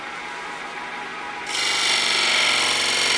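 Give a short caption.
A turning tool cutting the spalted tamarind bowl blank spinning on a Laguna Revo 1216 wood lathe: two passes.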